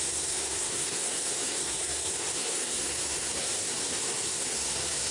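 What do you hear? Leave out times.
Pork ribs in guava jelly and a splash of water sizzling in a hot frying pan over a gas flame: a steady hiss as the glaze caramelizes.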